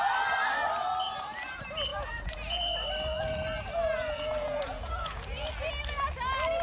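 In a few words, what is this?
cheering crowd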